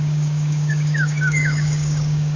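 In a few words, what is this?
golden oriole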